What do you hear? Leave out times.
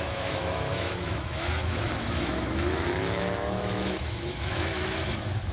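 Demolition derby cars' engines running loud and revving as the cars push into one another.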